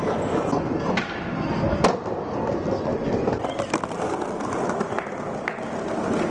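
Skateboard wheels rolling over stone paving, with sharp clacks now and then as the board rides over the ground; the loudest clack comes about two seconds in.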